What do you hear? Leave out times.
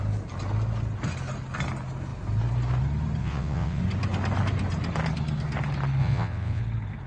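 Pickup truck engine running while towing a boat trailer over snow, its pitch rising and falling with the throttle.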